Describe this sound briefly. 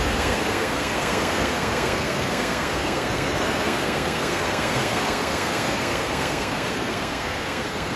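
The Indus River in high flood, its fast, muddy water rushing with a steady, even noise.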